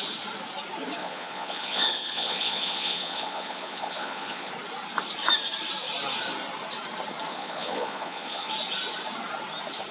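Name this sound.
whistling thrush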